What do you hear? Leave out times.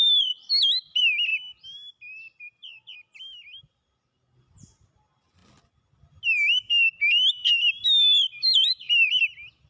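Oriental magpie-robin (kacer) singing in four bursts of rapid, varied whistled phrases.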